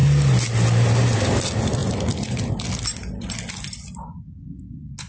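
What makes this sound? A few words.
plastic wrapping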